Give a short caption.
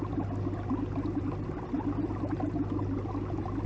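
Aquarium filter or air pump humming steadily under a continuous bubbling and trickling of water.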